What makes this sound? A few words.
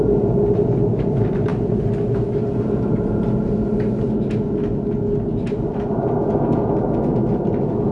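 drone music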